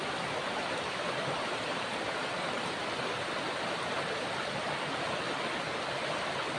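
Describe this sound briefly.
Shallow river rushing over stones, a steady wash of water.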